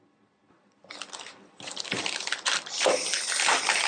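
Clear plastic bags of rubber loom bands crinkling and rustling as they are handled. The sound starts about a second in and grows louder in the second half.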